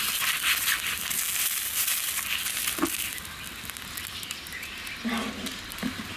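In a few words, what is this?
sizzling griddle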